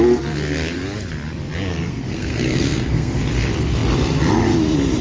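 Several motocross bikes' engines revving hard on the track, their pitch repeatedly climbing and dropping. One bike is louder with a sharp rising rev just after the start, and another just before the end.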